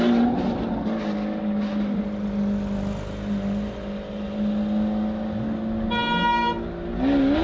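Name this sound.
car engine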